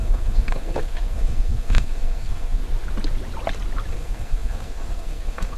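Wind on the microphone as a steady low rumble, with a scattering of short, high chirps over it.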